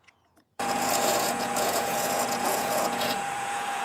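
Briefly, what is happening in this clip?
Drill press spinning down after a hole-saw cut, its motor whine falling in pitch.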